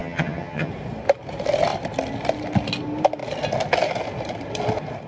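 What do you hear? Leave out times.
A few sharp knocks of plastic cups being handled.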